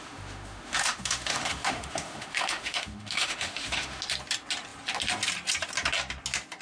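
Aluminium flexible duct crinkling and crackling as it is worked by hand onto a fan housing collar, along with foil tape being handled and pressed on. The sound is an irregular run of quick clicks and crackles.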